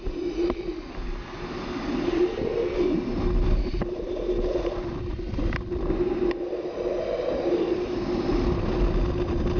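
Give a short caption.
Zipline trolley pulleys running fast along the steel cable with a steady hum, under a heavy rush of wind on the camera microphone.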